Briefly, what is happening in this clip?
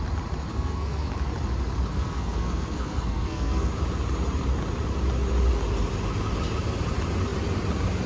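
Downtown street traffic in the rain: a steady hiss of rain and wet road.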